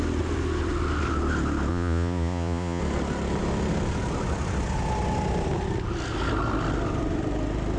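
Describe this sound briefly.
Go-kart engine heard on board at racing speed, climbing in pitch along the straights and dropping back through the corners several times, over a constant low rumble.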